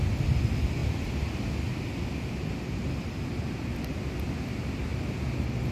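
Steady outdoor background rumble with an even hiss, swelling briefly about half a second in.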